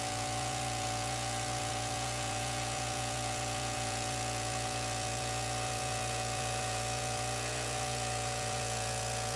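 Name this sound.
sawmill engine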